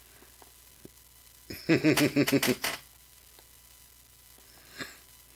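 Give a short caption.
A person laughing.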